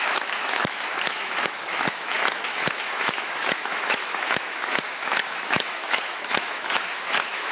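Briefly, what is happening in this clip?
Concert audience applauding.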